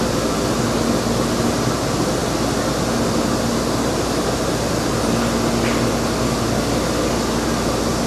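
Interior running noise of a Seoul Metro Line 9 train at speed: a steady rumble of wheels on rail, with a low hum that comes and goes.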